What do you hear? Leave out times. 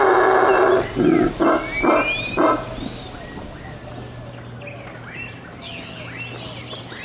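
Howler monkey roaring.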